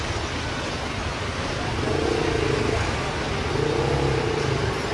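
Jet airliner engines running at idle: a steady low rumble, with a faint hum that swells about two seconds in and again near the end.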